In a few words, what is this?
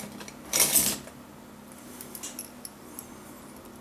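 handling noise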